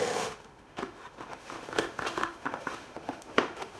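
Box cutter slicing through the tape and cardboard of a shipping box, then the cardboard being pried open: a scratchy rasp about the first half-second, followed by a run of small clicks and scrapes.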